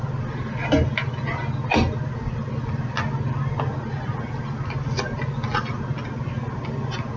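Oracle cards being handled: a few faint, irregularly spaced clicks and taps, the loudest about two seconds in, over a low steady hum.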